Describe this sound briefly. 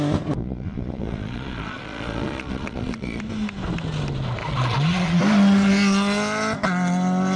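Rally car engines at full throttle, passing close at speed: the engine note climbs and drops again and again as the drivers shift gears and lift for corners. Several passes follow one another, each cut off abruptly.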